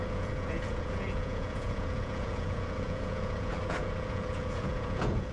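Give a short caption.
Diesel engine of a telehandler running steadily close by, with a held engine tone under a low rumble.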